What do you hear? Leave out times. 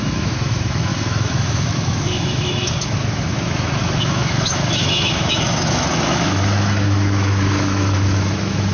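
A motor vehicle's engine running steadily, its low hum shifting in pitch a few times.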